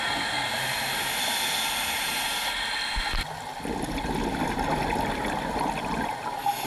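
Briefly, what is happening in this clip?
Scuba diver breathing through a regulator underwater.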